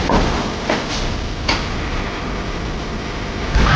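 A few short, light clicks in a quiet room. The loudest comes about a third of a second in, and three fainter ones follow over the next second and a half. A louder sound starts just before the end.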